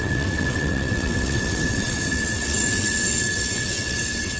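Freight train cars rolling past: a steady low rumble of wheels on rail with a continuous high-pitched wheel squeal held on one pitch.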